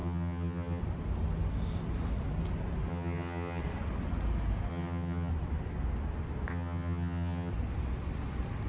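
Steady outdoor background rumble of road traffic.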